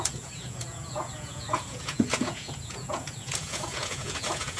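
Chickens clucking intermittently, with scattered sharp clicks and taps.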